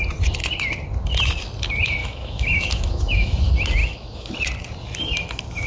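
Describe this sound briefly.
Masking tape and paper crackling as they are peeled off a freshly spray-painted wheel hub and crumpled in the hand.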